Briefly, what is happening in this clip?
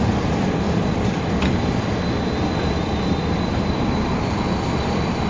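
CAF Urbos 3 articulated tram running slowly past on a curved street track, a steady rumble of steel wheels on rail, with a few short clicks.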